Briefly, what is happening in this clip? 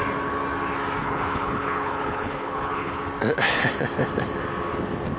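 Powered parachute engine and propeller droning steadily.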